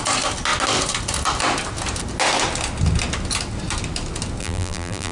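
The smashed glass of a CRT picture tube crackling as broken fragments settle, in irregular sharp clicks, with one louder crackle about two and a half seconds in.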